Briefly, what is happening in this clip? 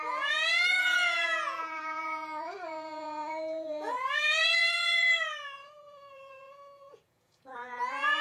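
A black cat and a black-and-white cat yowling at each other in a fight standoff. The long drawn-out yowls overlap and run almost without a break: one voice low and steady, the other rising and falling.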